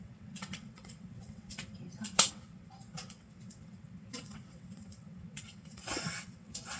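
Tableware clicking and tapping during a meal: scattered small clicks, one sharp click about two seconds in, and two brief rustles near the end, over a steady low hum.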